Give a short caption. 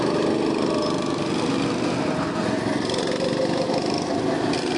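Small go-kart engines running continuously as several karts lap the track. Their pitch rises and falls as the karts speed up, slow down and pass by.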